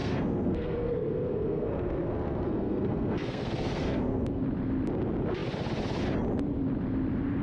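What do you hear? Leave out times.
Ka-52 attack helicopter in flight, a steady rotor and engine drone with wind on the microphone.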